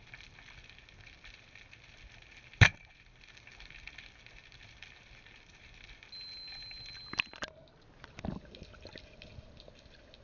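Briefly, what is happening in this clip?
Underwater ambience heard through the submerged camera: a steady crackling hiss broken by scattered knocks and sharp clicks.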